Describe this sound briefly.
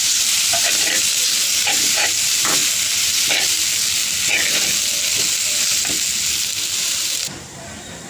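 Green-chilli and onion paste sizzling and roasting in ghee in a frying pan, stirred with a metal spatula that scrapes and taps the pan at irregular moments.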